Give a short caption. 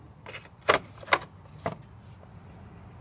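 Briggs & Stratton 17.5 hp engine on a riding lawn mower running steadily.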